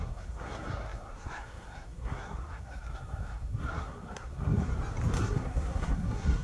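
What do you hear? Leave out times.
A flock of Canada geese honking, many calls overlapping without a break, over a steady low rumble on the microphone.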